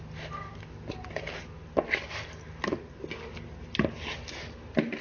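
Hands mixing chicken drumsticks with oil and spice masala in a bowl: wet squelching and rubbing, with sharp knocks of the pieces against the bowl about once a second.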